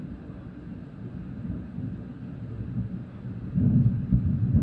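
Rolling thunder rumbling low, swelling louder about four seconds in.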